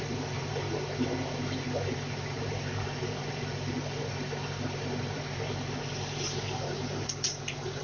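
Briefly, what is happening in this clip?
A steady low hum with a faint hiss while mustard oil heats in an aluminium kadai on the stove.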